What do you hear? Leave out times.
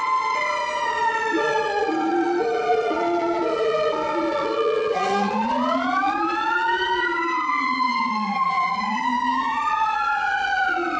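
Several fire engine sirens sounding together.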